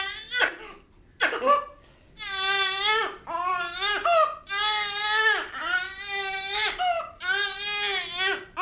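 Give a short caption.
Newborn baby crying.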